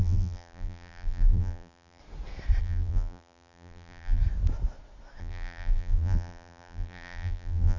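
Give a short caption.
A woman doing two-handed kettlebell swings.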